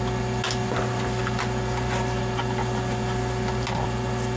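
Steady electrical mains hum with three light computer keyboard key clicks, the first about half a second in and the last near the end.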